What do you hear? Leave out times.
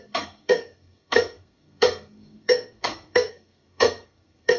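Wooden drumsticks striking a rubber practice pad, playing a snare reading exercise of quarter notes and dotted figures at a steady 90 beats per minute: crisp, evenly spaced taps, some falling in quick pairs.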